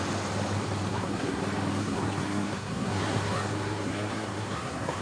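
Boat's outboard motor running steadily under throttle, powering the boat up onto its trailer, easing off slightly near the end.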